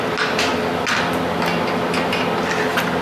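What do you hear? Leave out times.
Steel pliers and a screwdriver clicking and scraping against the drum brake shoes and a tensioned shoe return spring while the spring is pried off.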